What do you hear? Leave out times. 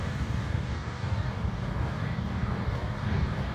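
Motorbike taxi ridden through city traffic: the engine running with road and wind noise.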